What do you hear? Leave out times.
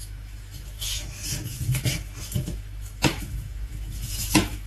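Fingers handling small metal and plastic parts of a Nokia N93 phone while fitting its camera module: light scratchy rubbing with a few sharp little clicks.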